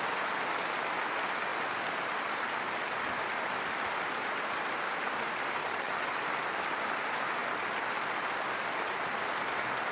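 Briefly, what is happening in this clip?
Large audience applauding: dense clapping that starts suddenly and holds at an even level.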